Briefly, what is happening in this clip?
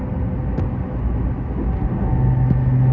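Steady running noise heard from inside a moving electric train: a constant rumble of wheels on rails with a faint motor hum.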